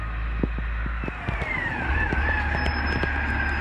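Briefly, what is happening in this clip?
Side-loader garbage truck's diesel engine running steadily, with scattered clicks.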